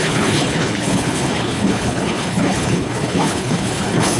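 Heritage passenger carriages rolling past, their wheels clacking over rail joints with a knock roughly every second over a steady rumble.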